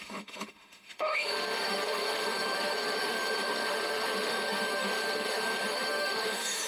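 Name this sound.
TIG welder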